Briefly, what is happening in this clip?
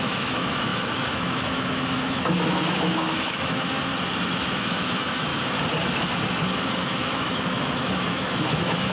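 Hyundai crawler excavator's diesel engine running steadily under working load, its pitch shifting now and then as the hydraulics work.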